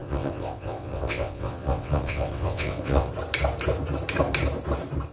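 Metal spoon stirring thick chocolate cake batter in a ceramic mug, scraping the bottom and clinking against the sides over and over, about twice a second, stopping just before the end.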